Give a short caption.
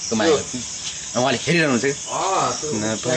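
A man talking in Nepali, in short phrases with brief pauses, over a faint steady chirring of insects.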